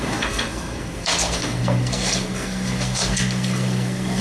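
Clothes and hangers being handled inside a wardrobe: a few scattered light clicks and rustles, over a low steady hum that grows a little louder about one and a half seconds in.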